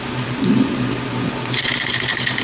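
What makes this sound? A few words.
Stirling engine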